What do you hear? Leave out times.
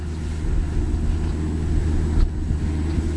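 Excavator's engine running steadily under load, with wind on the microphone and a couple of brief clicks.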